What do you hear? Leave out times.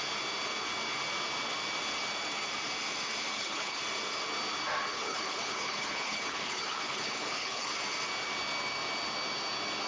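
Angle grinder running at a steady speed on a bronze part held in a vise.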